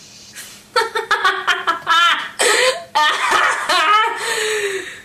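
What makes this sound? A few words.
laughter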